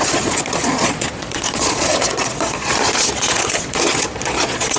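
Cardboard-and-plastic blister pack of a Beyblade toy crinkling and crackling as hands work at prying it open, in irregular crackles with no steady rhythm.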